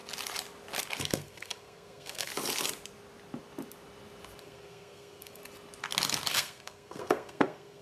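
Plastic food packaging crinkling as grocery items are handled and picked up, in several short bursts, over a faint steady hum.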